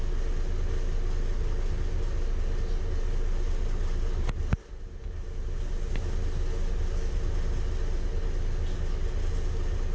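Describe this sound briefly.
Scania DC9 8.9-litre five-cylinder diesel of a Scania K230UB bus idling steadily, heard from inside the passenger cabin.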